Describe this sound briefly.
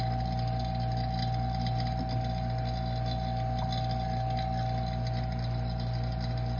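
Oil-sealed vacuum pump running steadily as it pulls the chamber down to near full vacuum, with a constant low hum and a steady whine.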